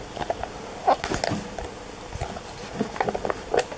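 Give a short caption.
A metal sunglasses case handled in the fingers: scattered light clicks, taps and rubbing.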